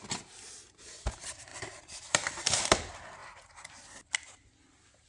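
Packaging being handled during an unboxing: plastic wrapping crinkling and rustling, with several sharp clicks and knocks, loudest about one and a half to two and a half seconds in, and a last click near the end before it goes quiet.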